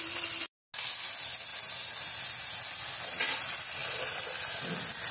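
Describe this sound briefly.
Fresh ivy gourd (telakucha) leaves and potato sticks sizzling in hot oil in an aluminium kadai, stirred with a metal spatula.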